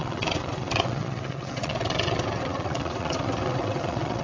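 Belarus tractor's diesel engine running steadily as it pulls a loaded sugarcane trolley, with a few brief sharp noises over it.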